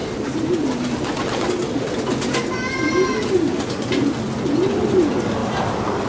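Racing pigeons cooing in the loft, a run of low coos that rise and fall in pitch, one after another.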